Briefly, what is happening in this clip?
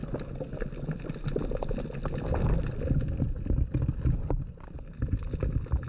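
Muffled underwater noise around a freediver's action camera: a steady low rush of water with constant fine crackling and knocks.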